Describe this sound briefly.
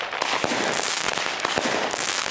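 Xplode 45er Colt firework battery (cake) firing.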